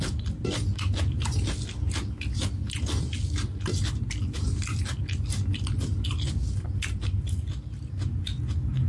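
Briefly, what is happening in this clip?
A person chewing and biting into rice, egg curry and boiled eggs eaten by hand, with many quick wet smacks and small crunches, and fingers working the rice on a steel plate. A steady low hum runs underneath.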